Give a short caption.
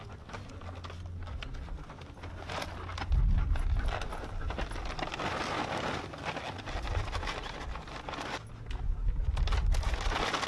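Clear plastic bag crinkling and rustling as it is handled.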